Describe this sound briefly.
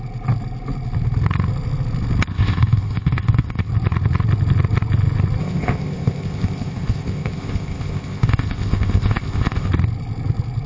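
Motorcycle engine running at low speed.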